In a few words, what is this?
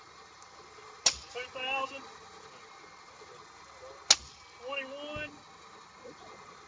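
winch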